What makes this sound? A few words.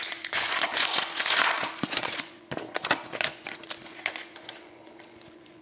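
card pack wrapper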